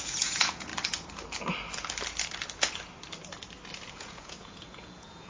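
Snack wrapper crinkling and crisp cookie bites, a run of sharp crackles that dies down after about three seconds.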